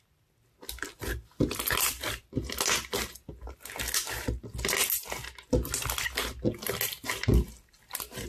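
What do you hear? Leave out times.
Hands squeezing and stretching crunchy bead-filled slime: runs of sharp, wet crackles and pops.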